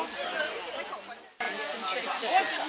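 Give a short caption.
Overlapping chatter of a group of people talking at once.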